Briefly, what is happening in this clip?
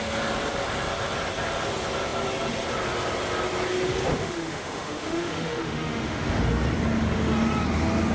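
Diesel engines of heavy road-building machines running steadily.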